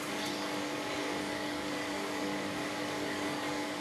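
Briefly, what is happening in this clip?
CNC lathe running and turning a metal step-drill blank: a steady machine hum with the hiss of cutting.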